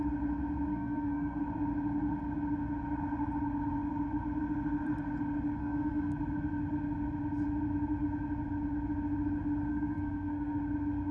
Maribor, Slovenia - one square meter: rusty pipe
a rusty length of pipe, approximately 50cm and open at both ends, lays in the grass near the concrete wall. one omnidirectional microphone is inserted in each end. all recordings on this spot were made within a few square meters' radius.